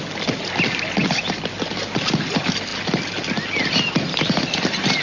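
Hooves of several horses clip-clopping at a walk on a dirt track, the footfalls uneven and overlapping.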